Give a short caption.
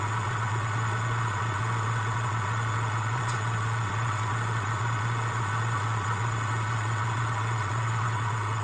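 Samsung front-loading washing machine in its 1200 RPM spin cycle, the drum spinning at full speed: a steady, loud low hum with a fainter steady whine above it.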